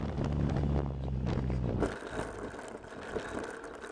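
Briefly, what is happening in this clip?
Electric motor and propeller of a ParkZone T-28 RC plane, heard from on board, whining steadily at high throttle.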